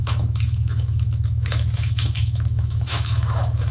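Foil booster pack wrapper crinkling and tearing in irregular crackles as it is pulled open by hand, with one sharper crackle about three seconds in.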